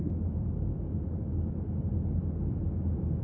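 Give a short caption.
Cabin noise of a Boeing 737 airliner in flight: a steady low rumble of jet engines and airflow heard from inside the cabin.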